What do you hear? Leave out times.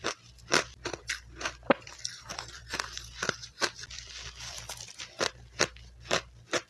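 Close-miked crunching and chewing of refrozen powdery matcha ice.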